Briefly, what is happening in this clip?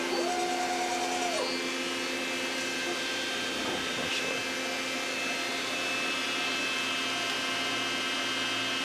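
CNC vertical milling center running a program, its spindle and drives giving a steady whine while a ground-to-taper carbide end mill works the bolt-pattern holes in a metal index plate.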